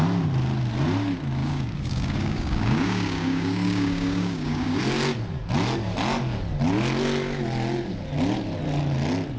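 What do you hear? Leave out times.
Monster truck's supercharged V8 engine revving up and falling back over and over as the truck drives and turns on dirt.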